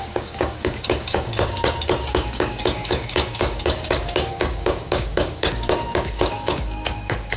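Palms patting jowar (sorghum) flour dough flat in a floured steel plate to shape a bhakri: quick, even slaps, about four or five a second.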